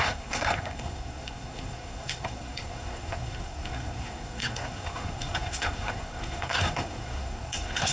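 Scattered sharp clicks and light knocks of a screwdriver and small metal parts as the guard is unscrewed from a 3-inch cut-off tool, with a few clicks close together near the end.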